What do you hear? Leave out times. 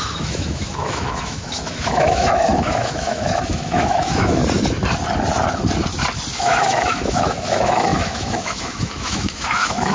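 Two pit bull-type dogs growling as they play tug of war over a toy.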